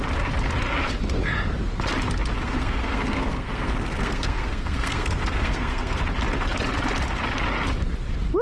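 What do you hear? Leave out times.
Polygon Siskiu N9 full-suspension mountain bike descending a dirt trail at speed: wind buffeting the camera microphone over tyre noise on dirt, with frequent short knocks and rattles from the bike over bumps and jumps.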